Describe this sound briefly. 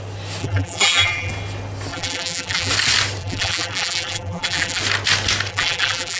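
Hands kneading dough on a sheet of baking paper.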